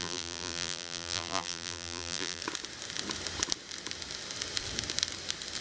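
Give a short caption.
Stir-fry sizzling in a small metal wok on a miniature gas burner, with a wooden spatula scraping and knocking against the pan as the food is stirred and tossed.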